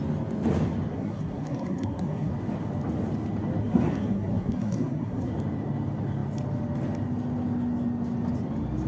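LiAZ 6213.65 articulated city bus under way, heard from inside the passenger cabin: a steady low engine and driveline hum, with a faint thin high whine over it.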